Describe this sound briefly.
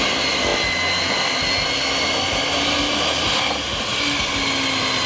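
Electric mitre saw running and cutting through a timber plank.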